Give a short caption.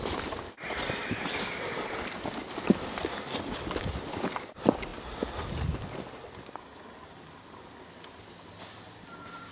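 Footsteps crunching irregularly through leaf litter and twigs on a forest floor, over a steady high insect drone.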